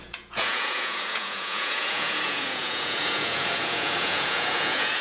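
Electric chain mortiser starting up under half a second in and running steadily as its cutting chain plunges into a timber beam, cutting out a mortise.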